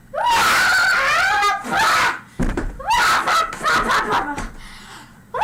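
High-pitched human screaming, loud enough to distort, in several long shrieks broken by short gaps, with a choppier stretch in the middle and another shriek starting near the end.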